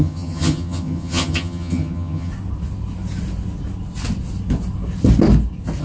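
Cloth rustling and a cardboard box being handled as a T-shirt is pulled tight and knotted over it, with a few short knocks and taps, the loudest near the end.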